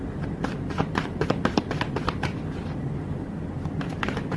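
Irregular light clicks and taps in two clusters, one starting about half a second in and another near the end, over a steady low hum.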